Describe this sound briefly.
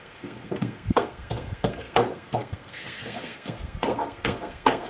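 Knife chopping food on a wooden surface.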